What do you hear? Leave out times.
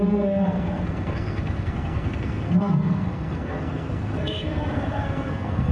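Street crowd noise: people's voices and shouts over running vehicle engines.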